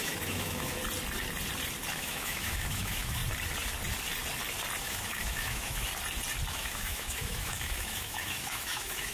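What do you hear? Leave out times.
Ground-level plaza fountain jets spouting and splashing back onto wet paving stones: a steady hiss of falling water with a fine patter of drops.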